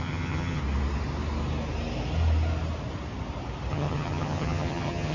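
Road traffic on a city street: a steady rumble of passing cars, swelling louder briefly about two seconds in as one goes by.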